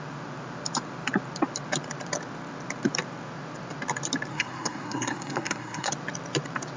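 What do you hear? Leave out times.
Typing on a Lenovo laptop keyboard.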